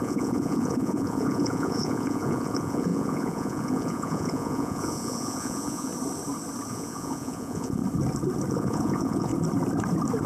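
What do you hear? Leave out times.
Underwater sound around scuba divers: a steady low rumble, with three bursts of bubbling hiss from divers' exhaled regulator bubbles and a few sharp clicks.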